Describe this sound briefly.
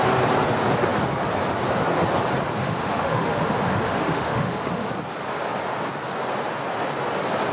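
Paddle steamer Waverley's paddle wheels churning the water into a foaming wake as she pulls away, a steady rushing noise mixed with wind on the microphone.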